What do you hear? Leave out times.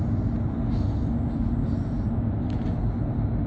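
Steady low rumble inside the passenger saloon of a Norwegian type 75 (Stadler FLIRT) electric multiple unit running on the line.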